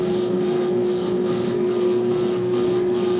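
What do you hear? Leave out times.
Laser engraver running as it engraves a wooden drumstick on a rotary attachment.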